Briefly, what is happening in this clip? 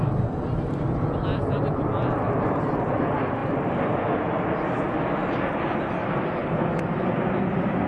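A formation of Blue Angels F/A-18 Hornet jets flying overhead.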